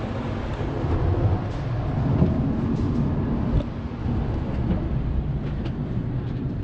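Steady low rumble and hum inside a Shinkansen bullet-train carriage, swelling slightly in the first few seconds, with a few faint light clicks.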